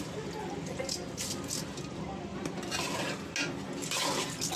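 A metal spoon stirring and scraping a thick mix of rice, lentils and cut potato around a metal cooking pot, with a few sharper scrapes against the pot in the last second or so.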